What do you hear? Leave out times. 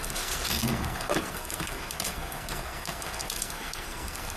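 Wood fire crackling and popping under a cast-iron pot, with irregular sharp snaps.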